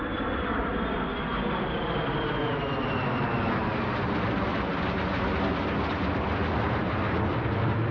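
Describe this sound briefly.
Jet engine roar from a formation of four fighter jets passing overhead, growing louder, with a thin whine that falls in pitch as they go by.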